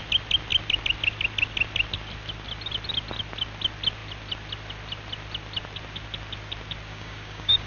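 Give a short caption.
New Zealand robin (pītoitoi) singing quietly.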